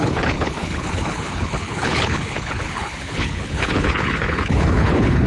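Wind buffeting the microphone on a moving motorcycle, mixed with engine and road noise. It grows louder about five seconds in.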